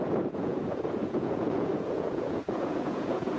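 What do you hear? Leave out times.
Ocean surf breaking and washing along the shore in a steady rush, with wind on the microphone.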